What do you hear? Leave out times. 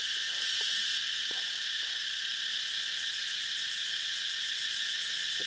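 Steady high-pitched drone of a forest insect chorus, with faint scattered ticks from the charcoal fire beneath the grilling fish.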